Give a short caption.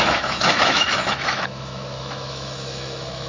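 Tracked excavator's diesel engine running steadily while it works a log grapple.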